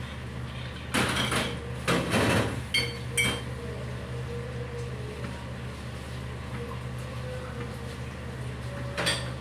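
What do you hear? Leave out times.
Kitchen work clatter at a stainless steel counter.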